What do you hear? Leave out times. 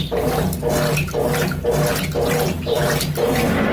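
Brastemp BWT12 12 kg top-loading washing machine agitating a wash load: water and clothes slosh in a quick, even churning rhythm over a steady motor hum.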